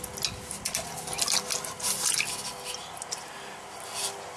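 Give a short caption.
Chicken noodle soup pouring and sliding out of a tin can into a small metal pot.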